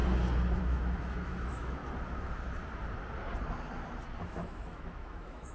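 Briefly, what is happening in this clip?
A motor vehicle going past.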